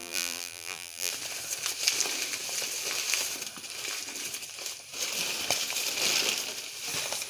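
Paper bag and plastic packets crinkling and rustling as hands untie and open the knotted paper bag, with scattered sharp crackles.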